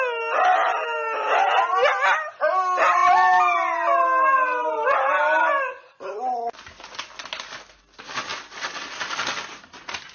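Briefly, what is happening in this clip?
Dog howling.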